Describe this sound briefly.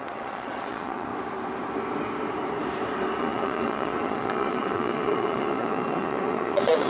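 Diesel locomotives of a distant Norfolk Southern intermodal freight train approaching: a steady rumble that grows gradually louder.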